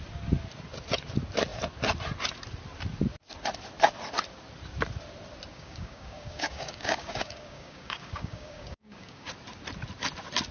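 A rohu being chopped into steaks on a boti, the fixed upright Bengali cutting blade: clusters of short, sharp cutting clicks as the blade goes through flesh and bone.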